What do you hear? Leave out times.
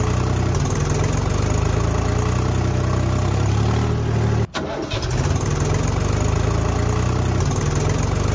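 Tractor engine running steadily.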